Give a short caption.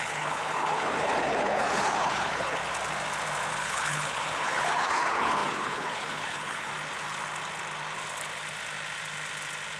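Renault Ceres tractor's diesel engine running at steady working revs while it pulls a topper through rushes.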